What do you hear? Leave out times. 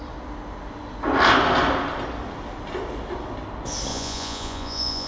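Drive-on scissor car lift being lowered in a service workshop: several loud bursts and short high hisses of air over a steady hum, with a cluster of clanks and clatter later on.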